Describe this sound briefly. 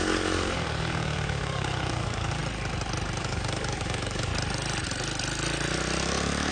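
Piranha 140cc single-cylinder four-stroke engine in a Honda CT90 running under way.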